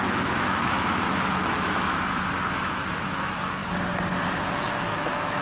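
Steady outdoor background noise with a low, even hum, and a single short click about two-thirds of the way through.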